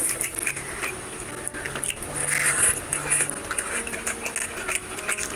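Wet squishing and sticky clicking of bare fingers kneading rice into mutton curry gravy on a plate, a run of small irregular squelches, loudest about two and a half seconds in.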